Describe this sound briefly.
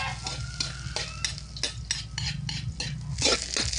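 Metal spatula stirring and scraping in a wok while garlic, onion and ginger sizzle in hot oil.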